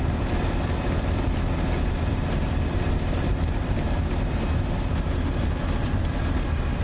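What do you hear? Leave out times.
Single-engine light aircraft's piston engine and propeller running steadily, heard from inside the cockpit while the plane taxis on grass.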